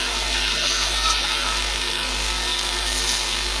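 Steady electrical mains hum through the microphone and sound system, a low buzz with no other sound over it.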